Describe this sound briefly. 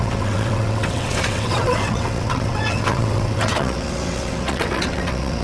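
JCB 3DX backhoe loader's diesel engine running steadily under digging load, with short clanks and scrapes from the bucket and boom several times as it digs and swings soil.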